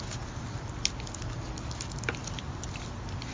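Garden clippers snipping through thick rosemary stems at the end of a herb bundle: a few scattered crunching snips, over a low steady hum.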